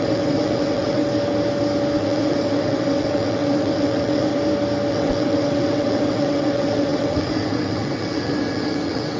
La Friche - Exterieur / Tentative - Ventilateur stradis Friche Orgeval, 51100 Reims, France
Le ventilateur Stradis